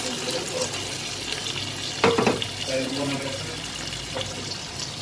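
Prawn curry simmering in a frying pan, its sauce sizzling and bubbling with the water just added. A brief knock about two seconds in.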